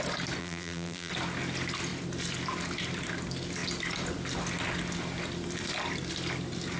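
A hand swishing baby lettuce leaves around in water inside a salad spinner bowl, washing them: faint, irregular sloshes and drips.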